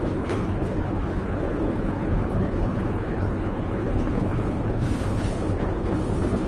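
Steady background noise with a low, even hum throughout, without speech.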